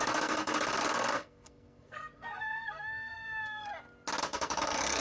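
Ridgid pneumatic palm nailer hammering 8-penny sinker nails into pallet-wood boards in rapid bursts. The first burst stops about one and a half seconds in, and a second, shorter burst starts near the end. Between them a rooster crows once, over a faint steady hum from an air compressor in the distance.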